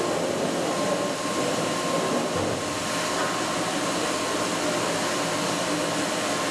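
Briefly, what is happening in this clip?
Northwood Machine 3-axis CNC stone machining center running, its head traversing along the gantry bridge.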